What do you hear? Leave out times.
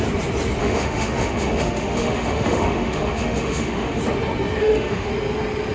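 Running noise inside a Toei Mita Line 6300 series train: wheels on the rails under a steady motor tone.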